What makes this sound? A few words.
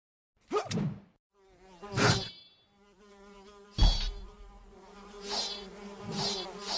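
insect buzz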